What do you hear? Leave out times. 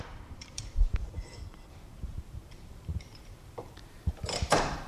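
Timber being handled and knocked down on a wooden workbench.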